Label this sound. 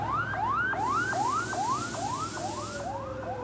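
siren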